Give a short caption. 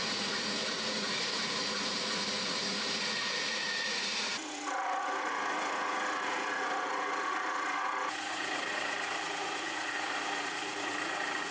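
Band saw running and cutting a pine block.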